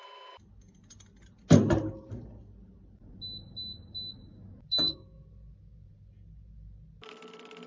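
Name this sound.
appliance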